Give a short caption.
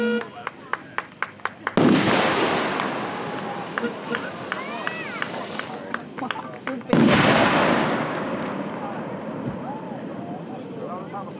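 Amateur-built pyrotechnic rockets bursting in the sky. A quick run of small crackling pops comes first.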